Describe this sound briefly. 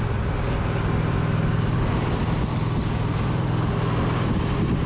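Motorcycle engine running steadily at cruising speed, with wind and road noise rushing over the microphone.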